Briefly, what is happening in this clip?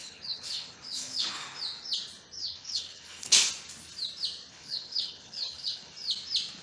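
Baby chicks peeping.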